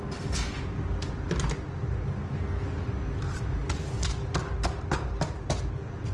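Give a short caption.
Pizza kitchen work noise.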